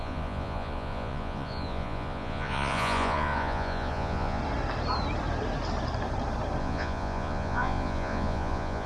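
Steady background rumble of distant road traffic, with a brief louder rush of hiss about two and a half seconds in. A few short, high bird chirps are scattered over it.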